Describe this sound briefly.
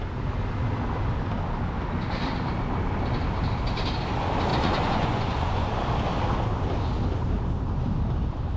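Car driving along a brick-paved street.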